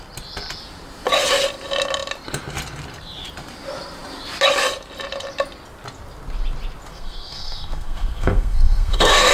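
A plastic spatula scraping browned minced meat out of a stone-coated frying pan and dropping it into a glass baking dish, with three louder scrapes and clatters about 1.5, 4.5 and 9.5 seconds in. A low rumble runs under the later part as the pan is handled.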